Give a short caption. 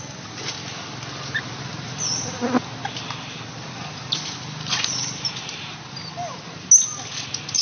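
Newborn long-tailed macaque squeaking. A few scattered high chirps come first.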